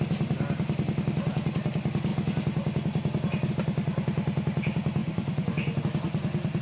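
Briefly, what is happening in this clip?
A small engine running steadily with a low, rapid, even throb.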